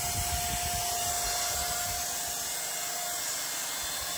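Electric paint spray gun running, a steady hiss of air and paint spray with a thin motor whine that drops out about three seconds in.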